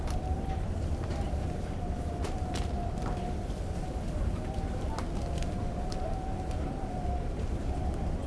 Düsseldorf, airport, luggage transportation belt - düsseldorf, airport, luggage transportation belt
in the arrival zone, a luggage transportation belt - microphoned closely - in the background passengers talking
soundmap nrw - social ambiences and topographic field recordings